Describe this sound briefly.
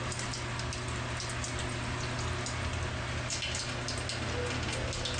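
Push-button faucet running a thin stream into a stainless steel lavatory sink.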